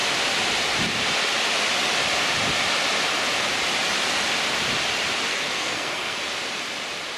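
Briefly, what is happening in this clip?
Fall River rushing down rocky cascades: a steady hiss of falling water, with a few low thumps of wind on the microphone.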